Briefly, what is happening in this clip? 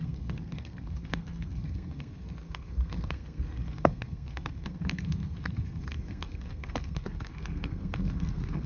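Rain falling on a hammock tarp: scattered single drops ticking irregularly, a couple of them louder, over a faint steady low rumble.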